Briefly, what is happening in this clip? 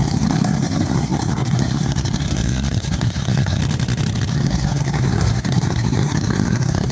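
Top Fuel dragster's supercharged nitro-burning V8 idling steadily, a loud, even rumble with no revs.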